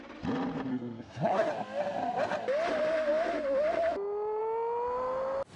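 Porsche Carrera GT's 5.7-litre V10 engine in quick edited clips: revving hard with a sharp rise in pitch, running at high revs, then a long, smooth pull up through the revs that cuts off abruptly about five and a half seconds in, leaving a quieter sound.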